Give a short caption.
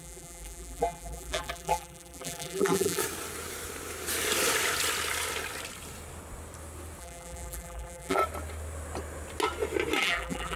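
Sharp clanks of a metal cooking pot and lid.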